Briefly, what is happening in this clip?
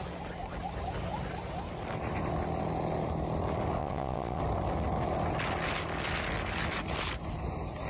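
Motorcycle engine running steadily while riding at road speed, with wind buffeting the microphone in irregular gusts.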